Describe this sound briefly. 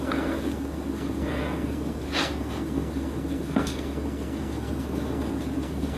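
Soft swishes of a makeup brush being swept over skin.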